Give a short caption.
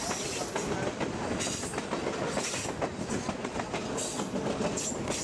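Passenger train rolling along, heard from outside the cars: a steady rumble of wheels on rail with frequent irregular clicks and clacks from the wheels running over rail joints.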